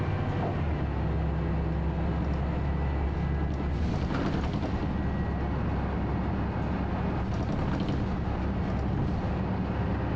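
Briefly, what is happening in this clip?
Scania L94UB single-decker bus's five-cylinder diesel engine and ZF automatic gearbox running under way, heard from inside the passenger saloon.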